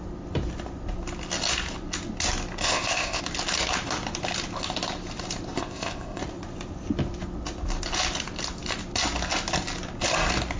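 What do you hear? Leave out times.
Trading cards being handled and flipped off a stack on a tabletop: quick runs of light clicking and rustling, coming in clusters with short quiet gaps between.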